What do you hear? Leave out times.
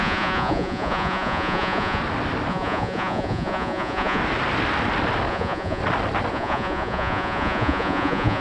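Yamaha XT250's air-cooled single-cylinder engine running steadily under way.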